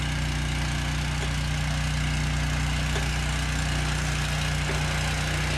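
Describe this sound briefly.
Small petrol engine on a booster pump cart running steadily at working speed, driving the pump that feeds a hose-reel irrigator.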